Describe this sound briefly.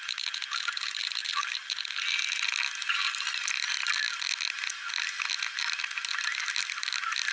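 Sped-up handling of cardboard jigsaw puzzle pieces on a table: a faint, thin, fast clatter of rattling and scraping.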